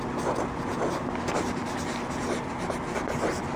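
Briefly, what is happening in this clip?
Handwriting on a paper worksheet: a pen tip scratching steadily across the page on a tabletop.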